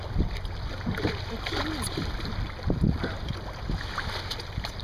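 Water slapping and splashing against the side of a small boat, with wind buffeting the microphone. A few dull knocks come through, the loudest at the start and about two and a half seconds in.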